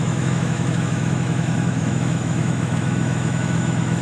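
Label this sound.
engine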